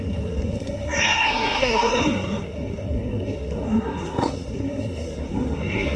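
A kitten meows once, a single drawn-out call of about a second and a half that falls in pitch at the end.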